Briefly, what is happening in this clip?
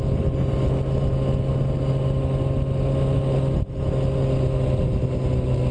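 Yamaha YZF-R6 sportbike's inline-four engine running at a steady cruise, heard from the bike with wind rush.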